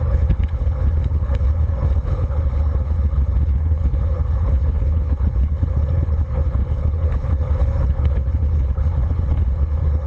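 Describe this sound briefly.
Loud, steady low rumble of wind buffeting and road vibration on a handlebar-mounted camera on a road bicycle rolling over asphalt.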